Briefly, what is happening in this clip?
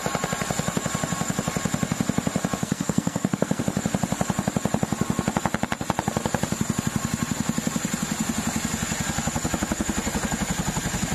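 CH-47 Chinook tandem-rotor helicopter flying close by: a loud, rapid rotor beat over the drone of its twin turboshaft engines.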